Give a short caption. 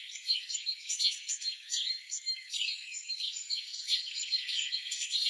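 A dense chorus of many small birds chirping and singing at once, quick high-pitched chirps and trills overlapping without a break. The sound is thin, with no low end at all.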